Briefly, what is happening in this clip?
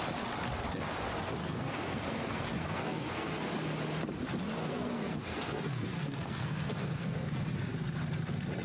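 Personal watercraft (jet ski) engines idling and revving as the craft drive onto and off a floating dock, with water splashing.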